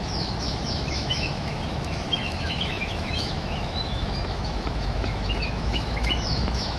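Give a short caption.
Small birds chirping.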